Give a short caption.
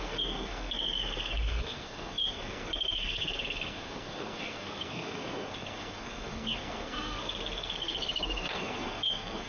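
A bird calling over and over.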